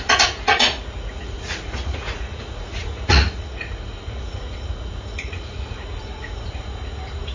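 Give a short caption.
Cutlery clinking on a plate.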